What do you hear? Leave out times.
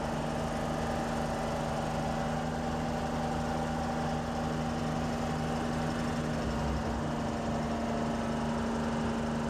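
Detroit Diesel two-cylinder two-stroke diesel engine of a Vermeer rock saw running steadily, with an even, unchanging pitch.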